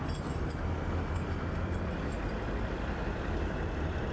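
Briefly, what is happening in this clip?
Heavy diesel engines of fire trucks idling, a steady low rumble under a constant hiss.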